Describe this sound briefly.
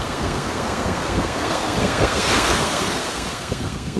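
Ocean surf on a sand beach: a wave builds and breaks.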